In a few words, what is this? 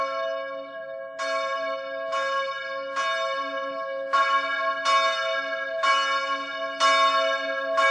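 bell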